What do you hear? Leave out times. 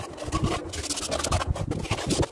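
Wooden boards and offcuts being handled on a worktable: irregular knocks, clicks and scrapes of wood set down and slid against wood and the tabletop.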